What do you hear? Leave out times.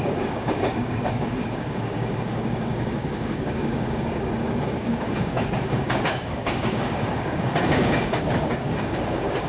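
Two passenger trains running side by side at speed, heard from an open coach doorway: a steady, loud rumble of wheels on rail.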